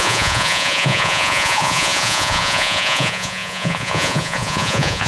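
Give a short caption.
Boiled mutton pieces sizzling hard as they drop into hot desi ghee with fried onions and are stirred with a wooden spatula.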